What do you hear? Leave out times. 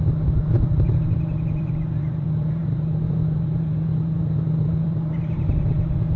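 Steady low rumble with a constant low hum, the noise of an outdoor camera microphone.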